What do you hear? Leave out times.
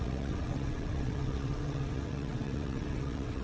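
Excavator with a telescopic arm running steadily as it hoists its clamshell bucket, diesel engine and hydraulics making a constant deep hum with a few held tones.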